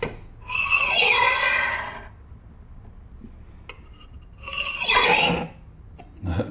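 Butter knife blade dragged across a kitchen countertop past the microphone: two scraping whooshes about four seconds apart, each swelling and fading over a second or so, then a short fainter scrape near the end.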